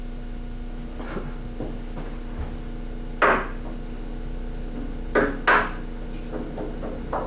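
Several sharp knocks and taps over a steady electrical hum: a faint one about one and a half seconds in, the loudest about three and a half seconds in, a close pair about five and a half seconds in, and small ones near the end.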